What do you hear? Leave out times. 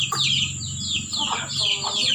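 Village chickens, kampung crossed with bangkok: a brood of chicks peeping constantly in quick, high, falling cheeps.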